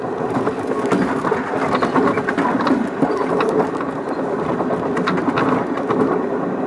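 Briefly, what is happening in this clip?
Running noise heard inside a Thalys high-speed train carriage as it rolls into the station.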